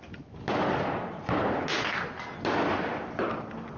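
Gunshots: five sharp reports at uneven spacing, each trailing off in an echo over about half a second.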